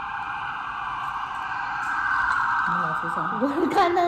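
A steady rushing noise, with a person's voice coming in about three seconds in.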